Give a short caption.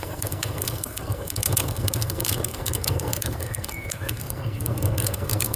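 Wood fire crackling, with irregular sharp pops and snaps over a steady low rumble.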